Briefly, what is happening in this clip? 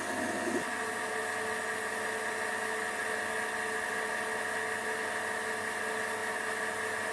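Sumore SP2102 7x12 mini lathe running, a steady motor and gear whine.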